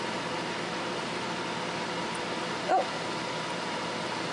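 Steady room hum with faint steady tones, and about three seconds in a single short yip from a dog.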